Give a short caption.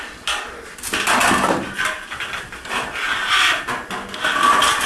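Thin galvanized sheet-metal profile being handled by hand: irregular metallic clinks, rattles and scrapes.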